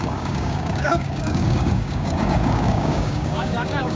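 A boat engine idling with a steady low hum, with fishermen's shouts over it about a second in and again near the end.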